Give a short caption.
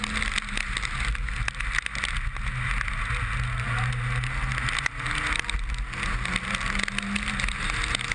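Suzuki Swift rally car heard from inside the cabin, its engine running hard at stage speed with the note rising and falling. A steady hiss of spray and rain from the wet road runs under it.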